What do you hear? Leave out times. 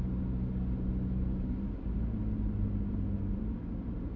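A car engine running steadily over low road rumble while driving, its note shifting up and down a few times as the engine speed changes.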